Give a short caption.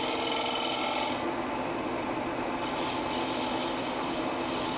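Bent-shank hollowing tool cutting the inside of a spinning Russian olive bowl on a wood lathe.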